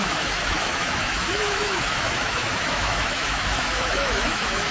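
Small waterfall running down a rock face into a shallow pool: a steady rushing hiss of falling water. A few faint short pitched calls come through it, near the start, about one and a half seconds in, and near the end.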